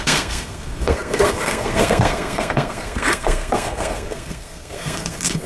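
Scattered light taps, knocks and rustles of hands handling a cardboard shipping box and the plastic-wrapped hardcover book inside it as the book is worked loose.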